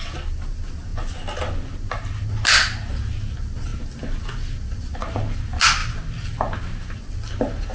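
Plastic cover of an O2 Canada reusable mask snapping onto the mask body over the filter, two sharp clicks about three seconds apart, the first the louder, among light plastic handling noise. The click is the sign that the cover has latched.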